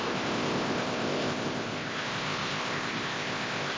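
Mountain river rushing through a gorge: a steady, even wash of running water.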